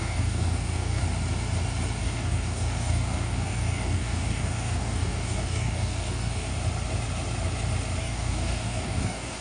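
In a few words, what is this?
combine harvester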